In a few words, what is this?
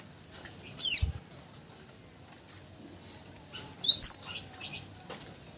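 leafbird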